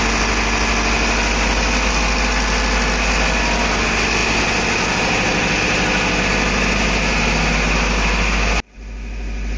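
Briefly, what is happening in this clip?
50 kVA diesel generator engine, fitted with a large silencer, running steadily just after being started.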